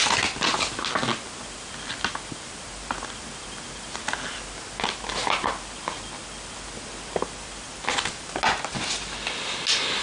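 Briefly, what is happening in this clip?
Crinkling and rustling of plastic packaging and a paper leaflet being handled, in irregular bursts with sharp crackles and clicks and short quiet gaps between.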